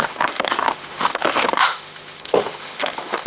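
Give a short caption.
Handling noise from a camera held against the body: rustling, scratching and bumping as the microphone rubs against hands or clothing.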